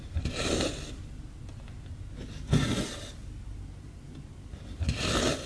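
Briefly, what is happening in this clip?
Cotton embroidery thread drawn through stamped 14-count cross-stitch fabric.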